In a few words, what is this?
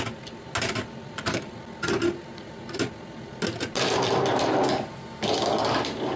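glass bottles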